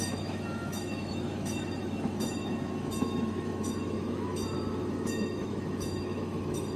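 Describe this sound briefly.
Miniature ride-on train running along its narrow-gauge track: a steady low rumble and hum.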